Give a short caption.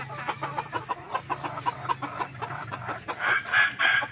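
Birds in a pen clucking and calling in quick short notes over a low steady hum.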